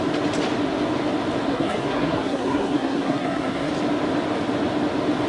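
Steady room tone of a large hall between speakers: an even low hiss with a faint hum, and a couple of faint clicks.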